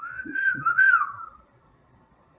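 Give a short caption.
Moluccan cockatoo whistling: three short whistled phrases that glide up and down in pitch.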